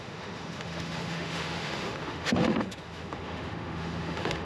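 Fishing reel being wound in against a hooked largemouth bass, giving a steady low hum. One loud, brief burst of noise comes about two and a half seconds in, and a faint click comes near the end.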